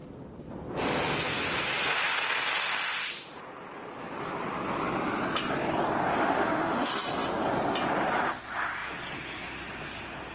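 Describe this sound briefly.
Oxy-fuel torch flame hissing steadily as it heats a steel threaded rod for bending around a pipe.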